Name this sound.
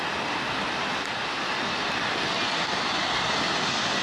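jet engine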